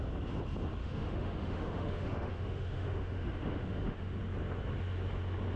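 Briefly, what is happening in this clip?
Honda Dio scooter's single-cylinder engine running steadily under way, with wind buffeting the microphone throughout.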